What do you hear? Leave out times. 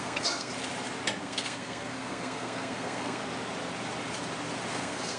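Steady hum of kitchen machinery.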